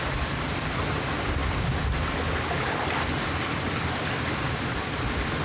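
Steady wash of water in a spring-fed open-air pool, with people wading and swimming through it; one short splash about two and a half seconds in.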